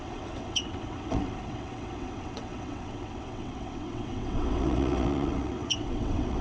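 A marmot gives two short, sharp, high-pitched chirps about five seconds apart. A low rumble swells for a few seconds between them.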